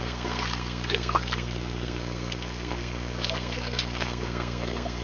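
Water sloshing and light splashing in an inflatable above-ground pool as a person wades through it, over a steady low hum.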